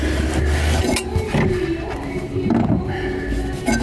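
Gloved hand handling the rubber air intake hose and the plastic parts around it in a diesel engine bay: rubbing and scraping with several irregular knocks, over a low steady rumble.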